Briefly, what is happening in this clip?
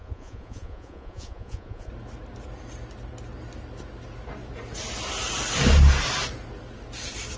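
Airbrush spitting out short bursts of air and paint as the crimped air hose is eased off, the built-up black paint splattering out in droplets for a stone effect.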